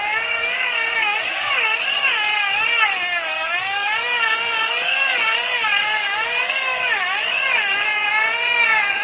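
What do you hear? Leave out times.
Electric motor and gearbox of a radio-controlled truck whining as it crawls under load, the pitch rising and falling constantly as the throttle is worked.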